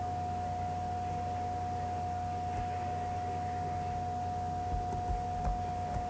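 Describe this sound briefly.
A steady whining tone over a low electrical hum, the background noise of the recording setup.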